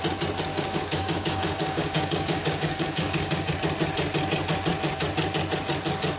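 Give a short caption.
CNY portable embroidery machine stitching at a rapid, even rhythm, its needle bar and presser foot clattering over a steady motor whine. It is running properly after repair of its presser-foot lever and thread tension.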